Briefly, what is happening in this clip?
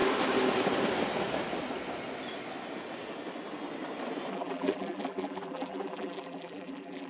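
Union Pacific Big Boy 4014's chime whistle sounding a multi-note chord in long blasts with a short one between, the long-long-short-long pattern of a grade-crossing signal.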